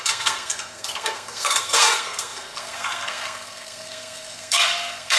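Steel lid lifted off a kadhai with metal clatter, then chicken curry simmering gently over a low flame, with two sharp knocks near the end.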